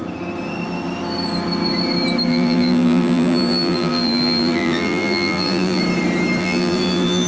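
Coaster commuter train rolling slowly past, its steel wheels squealing in several wavering high tones over the steady low hum of the diesel locomotive. The sound grows louder about one and a half seconds in as the locomotive comes alongside.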